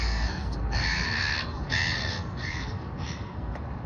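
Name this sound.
crow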